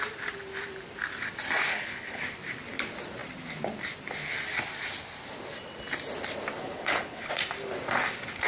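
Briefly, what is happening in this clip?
A sheet of paper being handled, folded and creased by hand on a hard surface.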